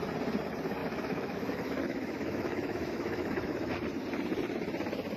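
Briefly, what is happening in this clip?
A large helicopter hovering close overhead, its rotor and engines running steadily, with wind buffeting the microphone.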